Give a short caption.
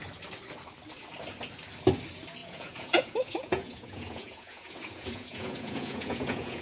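Water running from a tap over a sink while a plate is rinsed under it.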